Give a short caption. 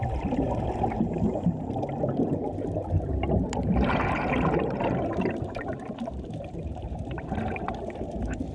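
Muffled underwater noise heard through a GoPro housing during a scuba dive.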